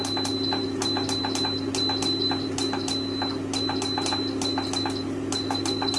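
Andrew James halogen oven's control panel being used to add time to the timer: a rapid run of clicks, about four a second, with short high beeps in runs between them. Under it runs the steady hum of the oven's fan.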